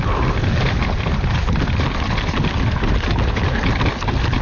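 Downhill mountain bike riding fast over a rough, muddy dirt trail: tyres on dirt, with the bike clattering in quick rapid knocks over the bumps. A heavy rumble of wind on the camera microphone runs under it.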